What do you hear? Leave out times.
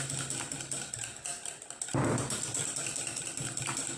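Wire whisk beating liquid chocolate glaze in a glass bowl, its tines ticking rapidly against the glass.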